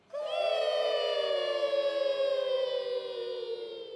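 Children's choir singing one long held note in several voices, entering about a third of a second in, sagging slightly in pitch and fading near the end.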